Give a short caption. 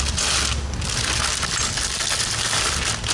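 Clear plastic bag crinkling and rustling in irregular bursts as a security camera is lifted out of its cardboard box and unwrapped.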